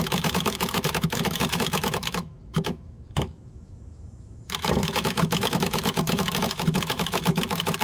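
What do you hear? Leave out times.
A 1949 Adler Favorit 2 thrust-action manual typewriter being typed on quickly, in bursts of rapid keystroke clacks with short pauses between them.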